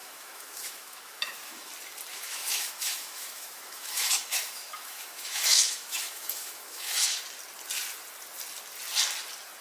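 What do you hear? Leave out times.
Handfuls of freshly grated pumpkin squeezed by hand and dropped into a glass bowl.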